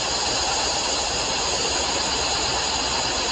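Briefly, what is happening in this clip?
Abrasive blast nozzle hissing steadily as steel plate is sandblasted.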